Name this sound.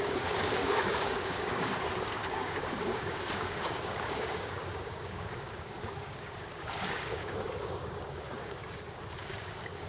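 waves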